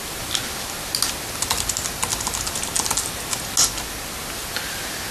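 Typing on a computer keyboard: a run of light, irregular key clicks, then one sharper, louder click about three and a half seconds in.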